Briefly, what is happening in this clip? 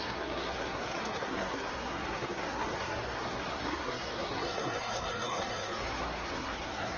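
Field-recorded nature ambience: a steady rushing hiss.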